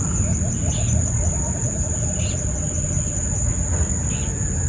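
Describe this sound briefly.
Evening ambience: a steady high-pitched insect drone with roosters crowing and scattered bird chirps over a low rumble.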